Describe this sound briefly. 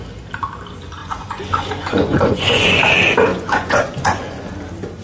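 Orange juice poured from a carton into a glass tumbler.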